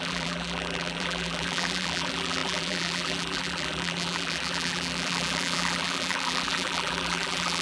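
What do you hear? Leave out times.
Farmall M tractor's four-cylinder engine running hard under steady load, dragging a weight-transfer pulling sled.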